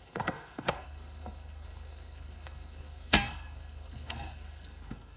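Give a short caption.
Kitchen knife chopping vegetables on a wooden cutting board: an onion.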